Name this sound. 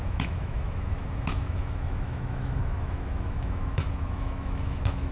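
volleyball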